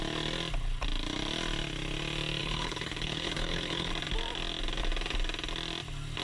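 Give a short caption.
Dirt bike with a Yamaha Jupiter four-stroke single-cylinder engine in a YZ frame, ridden off-road: the engine revs up and down over and over, with several brief drops as the throttle is rolled off.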